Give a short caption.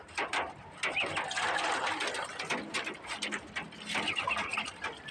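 Month-old ducklings crowding at a bucket of water.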